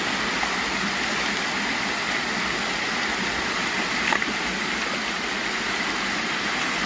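Steady rush of a shallow stream pouring over a low concrete weir and running over rocks, with water splashing around a wader's legs. A single short knock about four seconds in.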